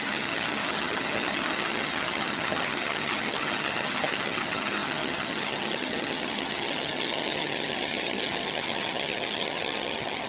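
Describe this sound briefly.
Shallow creek running over flat rocks in small cascades.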